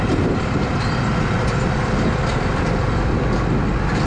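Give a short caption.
Steady rumble of a car driving, heard through a dash cam.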